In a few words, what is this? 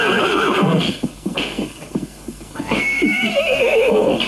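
horse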